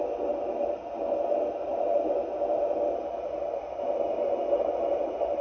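Facelake handheld fetal Doppler's speaker giving a steady whooshing static, its probe resting on the ribs, with a faint heartbeat underneath: the adult wearer's own heartbeat, not a fetal one.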